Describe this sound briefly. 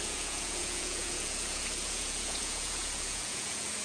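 Waterfall and its stream rushing, a steady, even roar of water.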